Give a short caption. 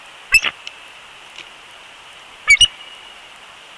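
Bald eagle giving short, high-pitched chirping calls.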